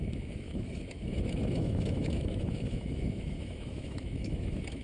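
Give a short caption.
Mountain bike descending a dirt trail: wind buffeting a handlebar-mounted camera microphone and tyres rumbling over the ground, swelling and easing with speed, with a few sharp knocks from the bike over bumps.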